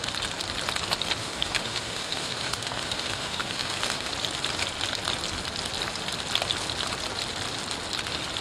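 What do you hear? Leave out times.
Chicken wings sizzling and crackling in hot oil in a frying pan, a dense hiss with constant fine pops.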